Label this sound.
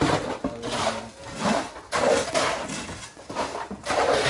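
hand tools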